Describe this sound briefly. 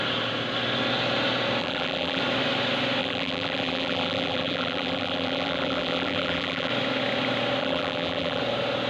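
Diesel engine of an intercity bus running at low speed, heard from close behind over the hum of the following motorcycle and road noise.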